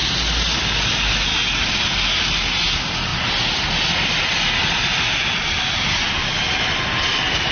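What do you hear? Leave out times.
Jet airliner's engines running on after the aircraft has gone off the runway into the dirt, a high whine slowly falling in pitch as they wind down over a steady rushing noise.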